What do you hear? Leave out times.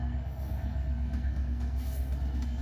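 A freight train led by several diesel-electric locomotives (EMD SD70ACe, EMD SD70M, GE ES40DC, GE C44-9W) approaches and passes.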